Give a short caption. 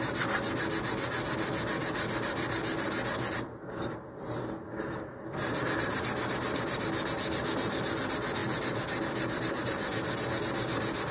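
150-grit sandpaper rubbed briskly back and forth over the flat faces of balsa fins still held in their sheet: a fast, steady scratching. It comes in four stretches with short pauses between.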